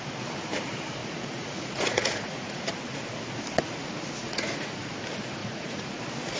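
A metal fork scraping and tapping in crumpled aluminium foil and against a paper plate, a few scattered short clicks and brief crinkly scrapes, over a steady background hiss.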